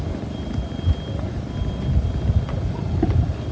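Low, irregular rumble of wind buffeting the microphone outdoors, with a faint thin high tone coming and going.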